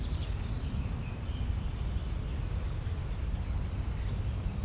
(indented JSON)
{
  "title": "heiligenhaus, angerweg, im dickicht",
  "date": "2008-07-02 22:48:00",
  "description": "im dickicht zwischen gebüschen nahe der anger und bäumen, morgens - kreisender flughimmel - flugachse düsseldorf flughafen\nproject: :resonanzen - neanderland - soundmap nrw: social ambiences/ listen to the people - in & outdoor nearfield recordings, listen to the people",
  "latitude": "51.30",
  "longitude": "6.96",
  "altitude": "128",
  "timezone": "Europe/Berlin"
}